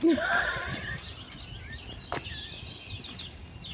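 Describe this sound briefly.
Hard plastic wheels of a Big Wheel-style trike rolling on asphalt.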